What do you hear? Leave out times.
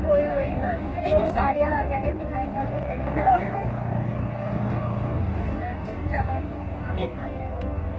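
Auto-rickshaw engine running under way, heard from inside the open passenger cabin as a steady low drone.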